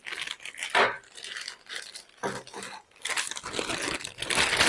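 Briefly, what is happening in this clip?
Clear plastic bag crinkling and rustling in short bursts as a mechanic's stethoscope is packed back into it.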